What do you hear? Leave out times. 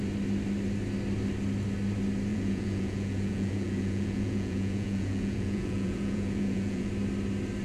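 Kubota M7172 tractor's diesel engine running at a steady speed, heard from inside the cab as a constant low drone while travelling on a paved road.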